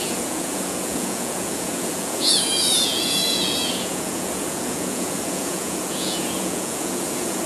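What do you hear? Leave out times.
Kitten giving high-pitched squeals while play-fighting.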